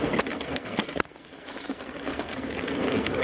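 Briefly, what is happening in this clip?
Santa Cruz mountain bike ridden along a muddy dirt trail: a continuous rumble of knobby tyres on the ground with the bike rattling, heard through a handlebar-mounted camera. The noise dips briefly several times.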